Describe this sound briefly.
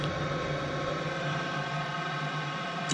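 Lennox EL296 gas furnace running on its low stage while calling for heat, its draft inducer motor giving a steady hum with several steady high tones, with a couple of faint clicks. The inducer is pulling good draft on low fire.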